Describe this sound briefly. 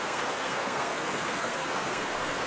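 Steady rushing of running water, like a stream, as an even hiss with no breaks or changes.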